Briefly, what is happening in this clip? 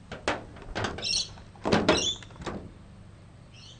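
Stiff clear plastic clamshell packaging crackling and clicking as coiled braided brake lines and a bag of fittings are pulled out of it. It comes in a few short bursts.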